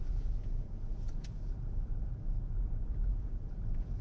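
Car engine and tyre rumble heard from inside the cabin as the car rolls slowly, a steady low drone with a couple of faint ticks about one and a half seconds in.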